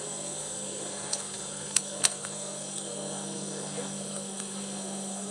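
Two sharp metal clicks a quarter-second apart, about two seconds in, from climbing hardware: a locking carabiner and rescue figure-8 being clipped and its gate screwed shut on a harness. Under them runs a steady low hum.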